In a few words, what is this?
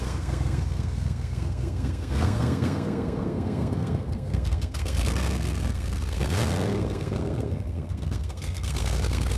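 truck engine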